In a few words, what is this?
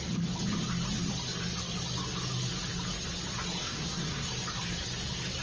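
water tap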